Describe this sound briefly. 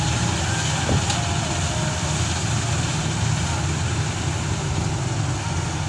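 Kartar combine harvester running steadily as it cuts and threshes wheat: a constant low engine and machinery drone.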